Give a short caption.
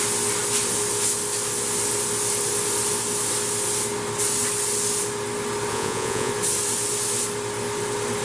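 Edgebanding machine running with a steady pitched tone and hum, while compressed air from a blow gun hisses in long blasts.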